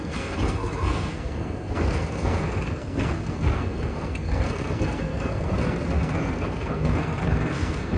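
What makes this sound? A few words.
steam whistle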